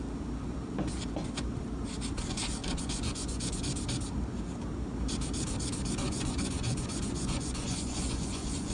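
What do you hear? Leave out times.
A small metal screw rubbed back and forth by hand on fine abrasive paper to smooth the edges of its threads.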